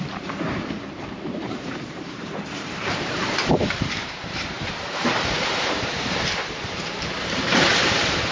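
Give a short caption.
Wind buffeting the microphone and the rush of waves breaking around a sailing catamaran in a confused sea, swelling and easing irregularly with no rhythm.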